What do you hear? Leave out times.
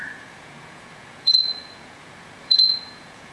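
African grey parrot whistling two notes.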